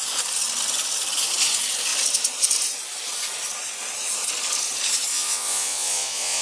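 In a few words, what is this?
steam cleaner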